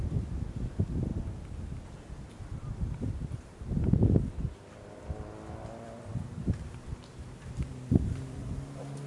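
Wind gusting on the microphone, with short knocks and handling noise in the first half. From about halfway through, a steady low hum with a few overtones sets in and keeps going.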